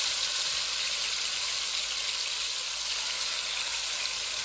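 Marinated chicken thighs frying in hot coconut oil, a steady sizzling hiss.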